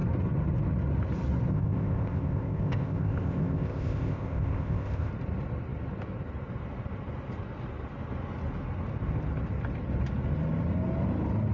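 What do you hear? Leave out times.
Car driving, with engine and road noise heard from inside the cabin.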